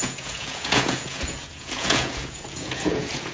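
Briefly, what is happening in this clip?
A plastic poly mailer rustling and crinkling in irregular bursts as hands open it and rummage inside.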